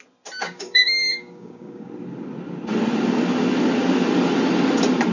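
Ninja Foodi 2-basket air fryer being started: button clicks and a short beep from its control panel about a second in, then about three seconds in its fan starts and runs with a steady whoosh and low hum as cooking begins.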